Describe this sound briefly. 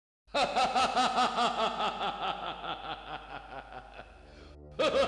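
A man laughing loudly in a demon-king villain's laugh.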